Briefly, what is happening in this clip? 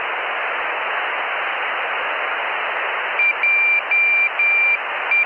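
Morse code (CW) telemetry beacon from the Jugnu cubesat received by radio: a single high-pitched tone keyed in dots and dashes over steady receiver hiss.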